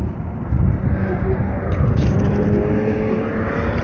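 A motor vehicle engine running with a steady low rumble.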